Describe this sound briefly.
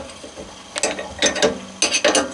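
Small metal tools and parts being handled at a mini lathe.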